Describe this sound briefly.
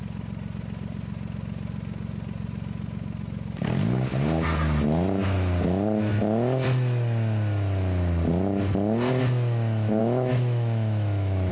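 MINI Cooper F56 1.5-litre turbocharged three-cylinder engine through a custom cat-back exhaust with a Vibrant straight-pipe muffler. It idles steadily.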